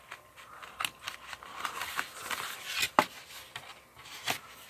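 Plastic Blu-ray and DVD cases being handled and pressed together: scattered sharp plastic clicks and a stretch of rubbing, sliding rustle, the loudest click about three seconds in.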